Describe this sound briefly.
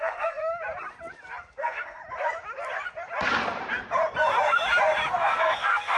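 A pack of hunting dogs yelping and baying at a wild boar they hold at bay, many short excited calls overlapping.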